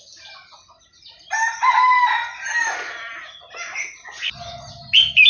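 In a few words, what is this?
red-whiskered bulbul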